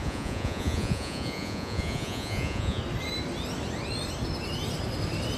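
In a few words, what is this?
bird flock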